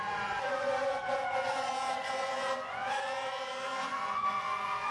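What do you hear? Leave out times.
Several fire engine and police sirens sounding together.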